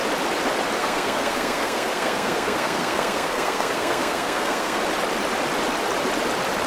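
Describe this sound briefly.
Shallow, rocky stream flowing: a steady, even rush of running water.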